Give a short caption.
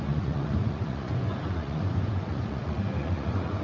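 Steady low rumble and hum of a stationary E6 series Shinkansen train standing at the platform, with its onboard equipment running.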